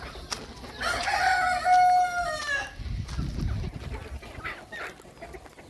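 A desi country-chicken rooster crows once, starting about a second in: one long call of about two seconds, the loudest sound here. Hens of the free-ranging flock cluck around it.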